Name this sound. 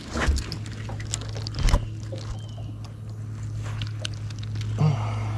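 fish handling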